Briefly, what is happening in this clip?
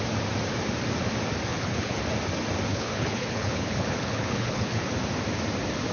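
Waterfall of heavy, muddy floodwater pouring over a stone weir and churning in the pool below: a loud, steady rush that does not let up.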